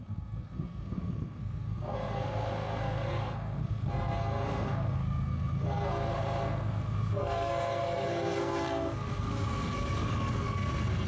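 Horn of a Florida East Coast Railway GE ES44C4 diesel locomotive sounding four blasts, then the locomotives and intermodal cars passing close by with a steady rumble and clickety-clack of wheels on rail joints.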